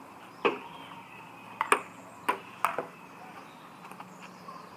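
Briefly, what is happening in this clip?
Table tennis rallies: the plastic ball clicking back and forth off the bats and the table top in quick, alternating taps.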